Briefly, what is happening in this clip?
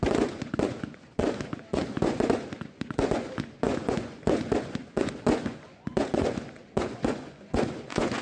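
Aerial fireworks display.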